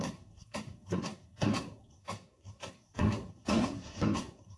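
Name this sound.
washing machine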